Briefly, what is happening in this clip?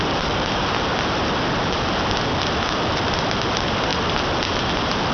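Long natural fingernails clicking lightly against one another.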